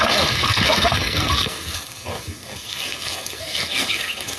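Water running from a fountain pipe and splashing over hands into a trough, ending about two seconds in. After that, a faint outdoor background with a few short high chirps.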